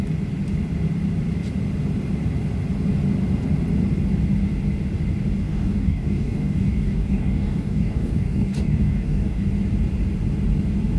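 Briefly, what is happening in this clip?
Inside the cabin of a Boeing 737-900 taxiing: its CFM56-7B engines at low power with a steady low rumble and a faint steady high tone.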